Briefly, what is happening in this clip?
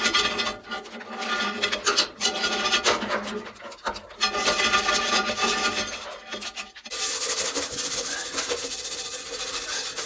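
Scrubbing pad rasping back and forth over the rusty surface of a Lodge 15¼-inch cast iron fry pan in soapy water, with a knock now and then as the pan shifts in the stainless steel sink.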